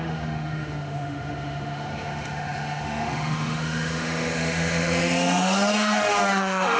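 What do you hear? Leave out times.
The 3W-170 170cc two-stroke gasoline engine of a Krill Model Su-29 radio-controlled aerobatic plane running in flight, with its propeller. It grows louder as the plane comes close.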